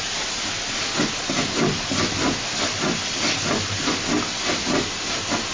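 A hand working the sisal-rope post of a worn-out cat tower, giving an irregular run of knocks and scratchy rustles, two or three a second, starting about half a second in.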